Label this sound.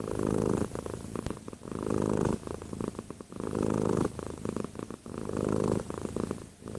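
cat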